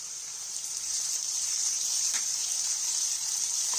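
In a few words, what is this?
frying food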